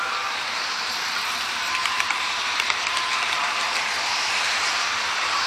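HO-scale model train running on track, heard from a camera car riding in the train: a steady hiss of metal wheels rolling on the rails with scattered light clicks, and a faint steady whine.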